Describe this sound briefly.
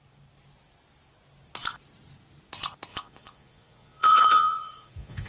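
A few sharp clicks.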